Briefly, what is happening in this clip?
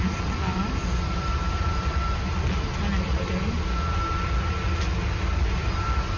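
Airliner cabin noise: a loud, steady low roar with a thin, steady whine above it.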